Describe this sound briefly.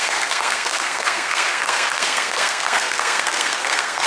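Theatre audience applauding, a dense clatter of many hands clapping.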